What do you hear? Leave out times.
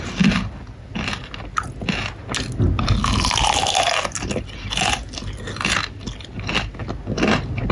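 Crispy fried potato chips being bitten into and chewed with loud crunches.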